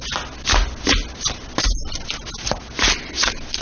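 Tarot deck being shuffled by hand: quiet, irregular card slaps and flicks, a few each second.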